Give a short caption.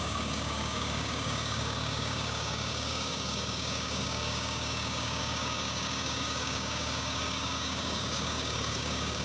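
Swaraj 855 FE tractor's three-cylinder diesel engine running steadily under load while it pulls a rotavator through wet mud.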